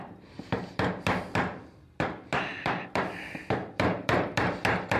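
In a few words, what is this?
chisel and mallet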